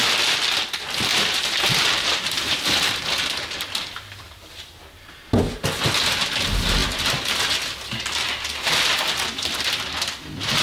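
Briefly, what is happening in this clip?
Clear plastic bags around goose decoys crinkling and rustling in uneven bursts as the bagged decoys are handled and set down.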